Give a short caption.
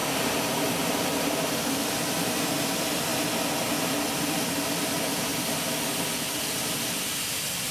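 CO2 laser cutter with a 100 W tube cutting 8 mm acrylic: a steady hiss of air at the cutting head.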